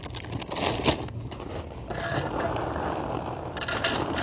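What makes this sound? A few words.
handling noise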